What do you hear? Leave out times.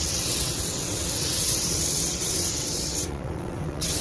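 Air-atomising paint spray gun hissing steadily as it sprays a clear blending binder.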